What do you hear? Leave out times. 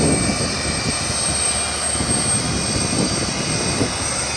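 Tupolev Tu-204 jet engine starting up.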